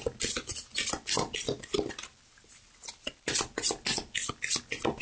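A deck of Lenormand cards shuffled by hand: faint, quick runs of card flicks in two bursts with a short pause between.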